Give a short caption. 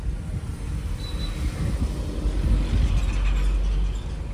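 Interior sound of a Maruti Suzuki A-Star small hatchback driving in town traffic: a steady low engine and road rumble that swells several times as other traffic passes.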